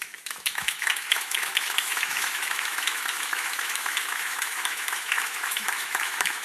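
A large audience applauding: dense clapping that starts at once and keeps up steadily.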